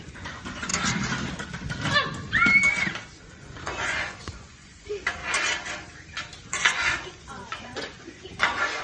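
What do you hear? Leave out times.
Metal cooking utensils clattering and scraping on a hibachi griddle in short, irregular strokes.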